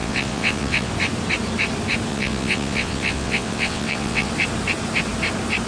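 Domestic cat panting open-mouthed like a dog, quick short breaths in a steady rhythm of about three and a half a second: the cat is panting to shed heat on a very hot day.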